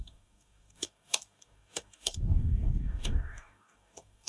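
Computer keyboard typing: single keystrokes clicking at an uneven pace, a few per second. About halfway through there is a louder low, muffled sound lasting just over a second.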